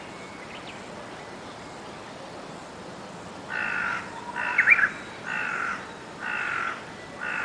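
A crow cawing five times, about once a second, starting about three and a half seconds in. A brief sharp high note between the first two caws is the loudest moment.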